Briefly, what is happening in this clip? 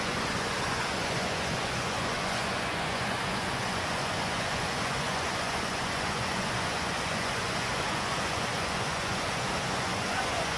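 Flooded mountain river in spate, its whitewater rushing loudly and steadily over rocks.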